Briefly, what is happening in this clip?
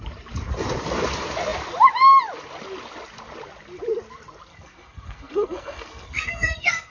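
Children splashing in a water-filled inflatable pool, with high-pitched children's voices calling out now and then over the splashing.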